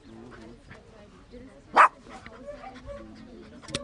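A puppy barks once, short and sharp, about two seconds in, over faint voices. A brief click comes near the end.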